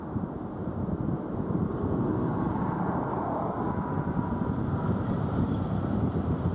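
Wind buffeting the microphone over the low rumble of CSX's F40PH diesel passenger locomotives approaching, growing louder from about half a second in.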